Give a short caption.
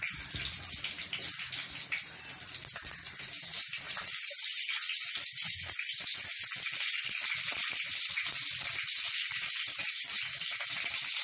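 Green chillies sizzling and crackling in hot oil in a clay pot.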